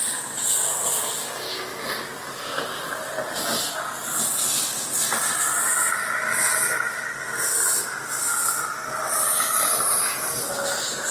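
Water hissing and spattering in uneven bursts.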